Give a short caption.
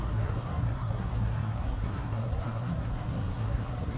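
Wind buffeting the action camera's microphone as a bicycle rides along a rain-soaked path.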